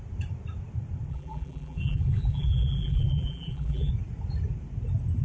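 Low rumble of road traffic, cars, motorbikes and a truck, swelling and easing, with a few short high bird chirps near the middle.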